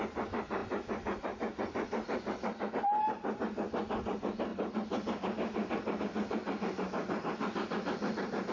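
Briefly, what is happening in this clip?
BR Standard Class 4MT 2-6-4 tank steam locomotive working a train, its exhaust beating fast and even. It passes at close range.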